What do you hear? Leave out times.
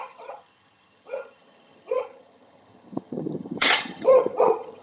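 A dog barks several times.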